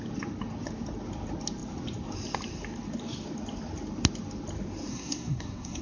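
A cat licking and lapping Churu, a soft puree treat, from a bowl: an irregular run of small wet clicks and smacks, with one sharper click about three and a half seconds in.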